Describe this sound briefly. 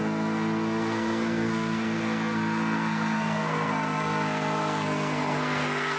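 Enhanced gas 4WD pulling truck engine running flat out under load, its pitch sagging slowly as it pulls.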